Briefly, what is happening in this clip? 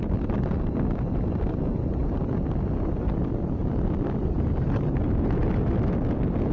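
Steady, heavy wind noise buffeting the microphone of a motorcycle riding at speed, with the bike's engine and road noise underneath.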